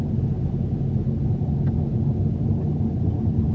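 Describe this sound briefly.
Steady low rumble of a car's engine and tyres heard from inside the cabin while driving at city speed.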